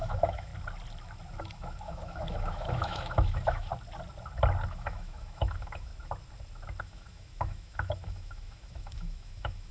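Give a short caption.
Kayak paddling: the paddle blades dip and splash in recurring patches of water noise, with scattered knocks and clicks.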